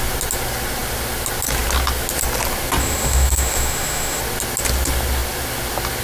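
Irregular computer keyboard keystrokes and mouse clicks, a few at a time with short gaps, over a faint low steady hum.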